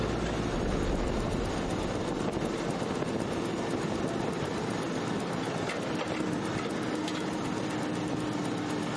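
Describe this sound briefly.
Airport fire-rescue truck on the move, its engine and road noise steady.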